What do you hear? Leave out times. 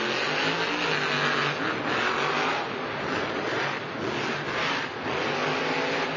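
Son-uva Digger monster truck's supercharged V8 running at idle.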